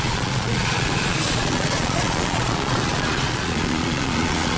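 Steady hum and rumble of motor traffic, engine noise under a continuous hiss.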